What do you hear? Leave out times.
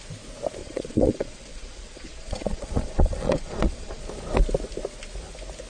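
Muffled underwater sound picked up by an action camera's waterproof housing: a low rumbling wash of water.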